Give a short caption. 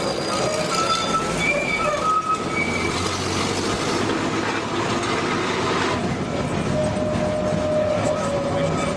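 Vintage double-deck electric tram running on street track, its steel wheels squealing as they grind round the curves. Drawn-out high and lower squealing tones come and go over a steady running rumble.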